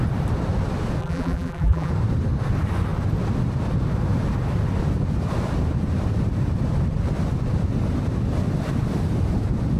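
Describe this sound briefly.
Steady road and wind noise of a car driving, mostly a low rumble with a faint hiss above it.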